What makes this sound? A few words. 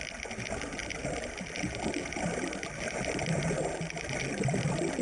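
underwater water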